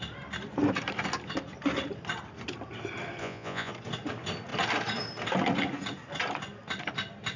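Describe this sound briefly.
Handling noise from a TV's power-supply board and its wiring being moved by hand.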